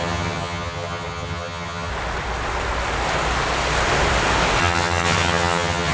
頭城鎮龜山里, Yilan County - Sitting on the rocks
Sitting on the rocks, Rocks and waves, Sound of the waves, Very hot weather
Zoom H6+ Rode NT4
Yilan County, Taiwan